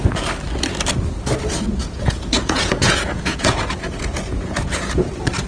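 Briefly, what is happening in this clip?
Small children's scissors snipping through paper: a run of quiet, irregular snips with light paper rustling.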